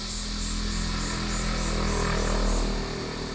Gōngyuán Road, Jinshan District, New Taipei City - Cicadas
Jinshan District, New Taipei City, Taiwan